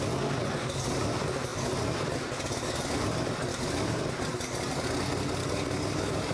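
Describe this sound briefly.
Drag-race car engine running at a steady, uneven idle.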